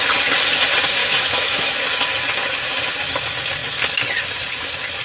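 Canned sardines sizzling and crackling in hot oil in a frying pan, the hiss slowly dying down as the fish settles in. A single sharp click comes about three and a half seconds in.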